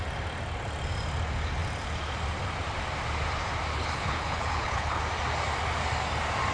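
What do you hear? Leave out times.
Odakyu Romancecar electric express train running past over a level crossing.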